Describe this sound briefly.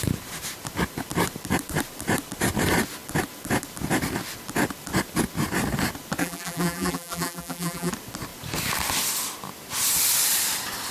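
Ballpoint pen writing Japanese characters on paper, close up: a quick run of short scratching strokes and little taps.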